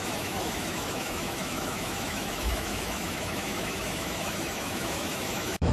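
Steady rushing noise of floodwater flowing through a street, cutting off abruptly near the end.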